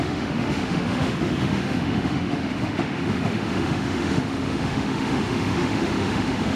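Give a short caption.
Heritage Tait electric suburban train running past at close range: a loud, steady rumble of wheels on rails and carriages going by.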